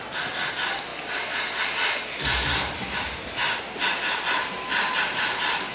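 Ballpark crowd noise: a steady hubbub from the stands, with a brief low rumble about two and a half seconds in.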